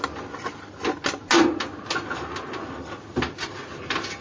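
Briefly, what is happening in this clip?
Plastic zip ties being threaded through the cooler-mount holes of a motherboard and handled: scattered clicks and taps.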